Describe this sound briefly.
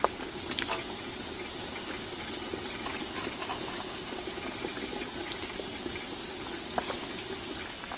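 A steel pot of broth with tofu bubbling at a steady boil. A few sharp clicks and knocks of handling at the pot break in.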